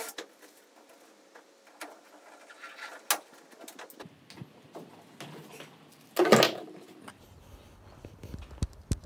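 Hand-tool work on a microlight's metal frame: scattered clicks and short scrapes, with one louder rasping burst just after six seconds in, as a polycarbonate windscreen is being fastened in place.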